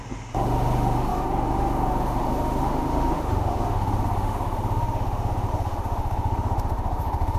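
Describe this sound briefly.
Motorcycle engine running while the bike rides a rough dirt track, heard from the rider's seat.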